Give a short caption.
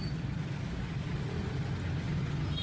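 Steady low rumble of street traffic and running motor engines.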